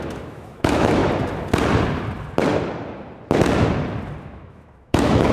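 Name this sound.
firework battery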